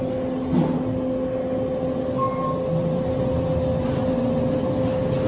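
KONE EcoDisc gearless traction elevator car riding up between floors: a steady hum and rumble with a constant mid-pitched whine, and a light click about a second in.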